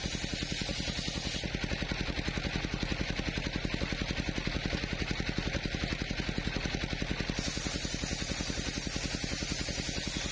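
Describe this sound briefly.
Circular saw bench ripping coconut-wood planks lengthwise: a large blade running steadily under a constant machine drone.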